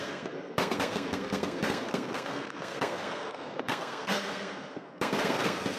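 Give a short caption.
Aerial fireworks bursting in quick succession with dense crackling.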